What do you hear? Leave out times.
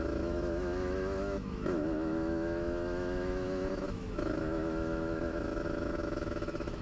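Kawasaki Ninja 150RR's two-stroke single-cylinder engine under way, its pitch rising and falling repeatedly as the throttle is worked.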